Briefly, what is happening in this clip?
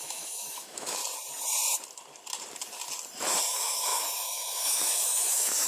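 Upside-down air duster can spraying its liquid propellant into a plastic cup of water to freeze it: loud hissing in repeated bursts.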